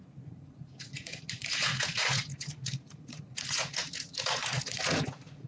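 An Upper Deck hockey card pack being torn open and its wrapper crinkled. The crackly rips and crinkles come in two spells, starting about half a second in and dying away near the end.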